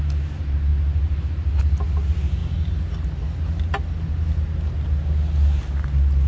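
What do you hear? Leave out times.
Knife slicing a tomato on a wooden cutting board.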